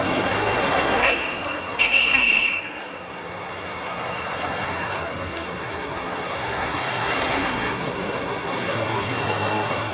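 Steady city street traffic noise with a car horn: a short toot under one and a half seconds in, then a louder honk lasting well under a second.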